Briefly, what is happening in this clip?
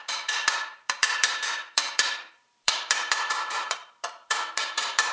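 Hammer-and-dolly work on a thin aluminum motorcycle fender: a small hammer strikes the panel over a steel dolly clamped in a vise, cleaning up the narrow edge of a recessed bead.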